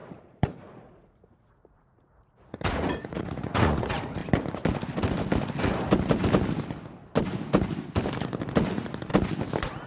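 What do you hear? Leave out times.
Gunfire.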